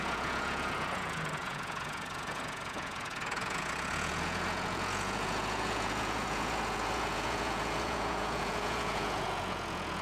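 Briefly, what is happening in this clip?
Tractor diesel engine running as it works a plastic-mulch corn planter.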